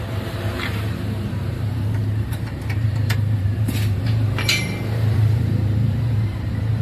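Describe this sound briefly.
An engine running with a steady low hum.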